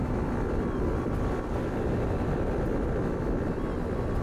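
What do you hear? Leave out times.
Sport motorcycle riding at highway speed: wind rushing over the microphone on top of steady engine and road noise.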